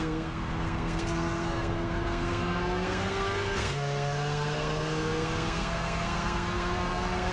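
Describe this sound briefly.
Onboard sound of a Mercedes-AMG CLA45 race car's turbocharged four-cylinder engine at full throttle, its pitch climbing slowly in a high gear.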